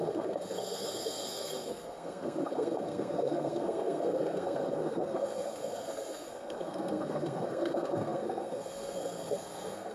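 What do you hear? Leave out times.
A diver's breathing heard underwater.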